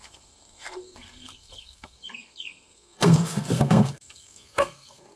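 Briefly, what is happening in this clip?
Chickens clucking.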